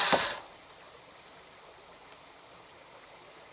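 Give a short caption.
Makita 36 V (18 V x2) brushless battery chainsaw cutting into a tea tree trunk.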